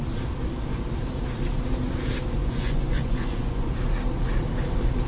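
Pencil scratching across drawing paper in faint, irregular short strokes as a curved line is sketched.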